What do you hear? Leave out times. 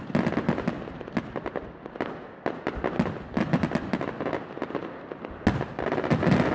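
Professional fireworks display.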